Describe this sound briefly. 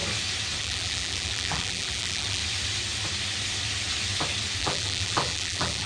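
Coated chicken pieces shallow-frying in hot oil in a frying pan: a steady sizzle with scattered sharp pops and crackles, coming in clusters now and then.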